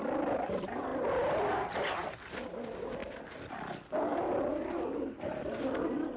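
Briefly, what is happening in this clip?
A large hound snarling and growling without a break as it attacks a man, the sound swelling and dipping irregularly.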